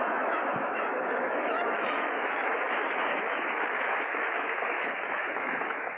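Large lecture-hall audience laughing and applauding after a joke, a dense, steady wash of sound that begins to die down near the end.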